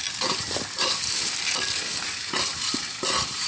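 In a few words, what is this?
hoe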